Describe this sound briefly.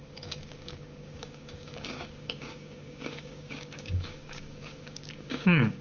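Kit Kat wafer bar being bitten and chewed close to the microphone, with small crisp crunches scattered throughout.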